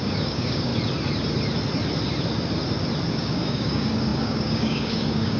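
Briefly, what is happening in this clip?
Outdoor ambience: a steady high insect drone over a low steady hum.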